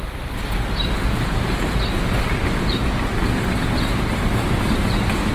Lane, Sec., Zhongxiao E. Rd., Da'an Dist. - Walking on the road
Walking on the road, Hot weather, Bird calls, Construction noise